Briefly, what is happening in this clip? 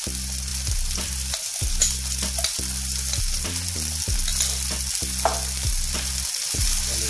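Cherry tomatoes, garlic and olive oil sizzling steadily in a frying pan.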